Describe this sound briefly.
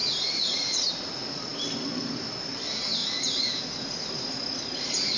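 Forest ambience.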